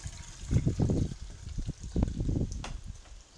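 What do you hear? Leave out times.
Wort poured from a plastic bucket into a large aluminium boil pot, splashing into the wort already there in uneven surges.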